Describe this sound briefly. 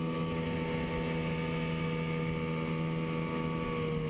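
1967 Chrysler 9.2 hp two-stroke outboard motor running steadily at speed, pushing a small boat along.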